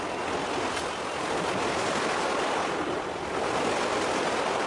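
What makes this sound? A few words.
sea waves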